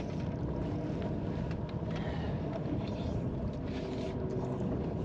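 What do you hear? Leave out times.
Wind and lake water against a bass boat's hull, under a faint steady hum.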